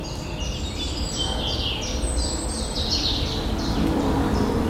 Soundscapes > Nature
A recording at Blithfield Reservoir, Staffordshire. Morning time.
recording, natural, birds, field, reservoir, nature